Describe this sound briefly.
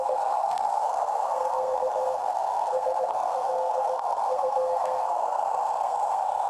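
Morse code (CW) signal from an amateur shortwave receiver: a single tone keyed on and off in dots and dashes over steady hiss narrowed by the receiver's CW filter. A few faint clicks of static.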